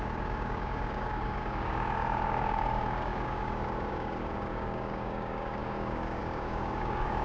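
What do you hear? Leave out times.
T-Max portable 4x4 air compressor running steadily with a whine while it inflates a car tyre.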